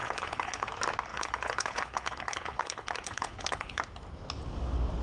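Crowd applauding with scattered hand claps that die away about four seconds in, followed by a low rumble.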